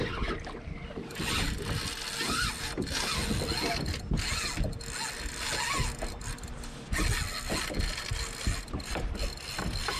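Fishing reel cranked hard under load, its gears whirring and clicking unevenly, as a snagged spoonbill (paddlefish) is reeled in on a heavily bent rod.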